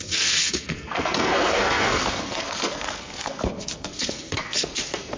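Hard-soled dance shoes tapping and clicking rapidly on a wet street, with a couple of longer scraping slides about half a second in and around one and a half seconds in.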